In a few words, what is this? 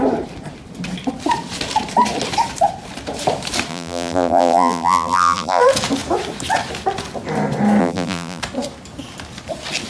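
puppy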